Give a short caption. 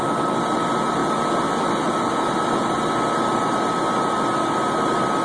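Helicopter in flight heard from inside the cabin: a steady engine and rotor din.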